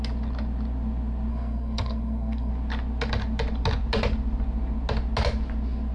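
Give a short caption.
Computer keyboard keys being pressed: scattered single keystrokes.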